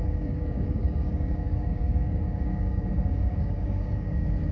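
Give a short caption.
Passenger train running along the track, heard from inside the carriage: a steady low rumble with a few faint steady tones held above it.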